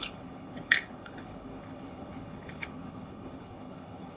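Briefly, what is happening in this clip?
Scattered sharp clicks and crackles of hard-boiled eggshell being cracked and peeled off by hand, with small taps on a plastic cutting board.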